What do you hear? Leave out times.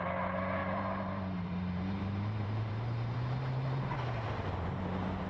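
Nissan S13 Silvia's turbocharged SR20DET four-cylinder revving up and down while drifting.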